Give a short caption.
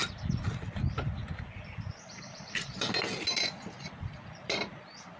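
Steel try square and small teak pieces being handled on a concrete floor while marking out: scattered light clicks and clinks, bunched in a few short clusters.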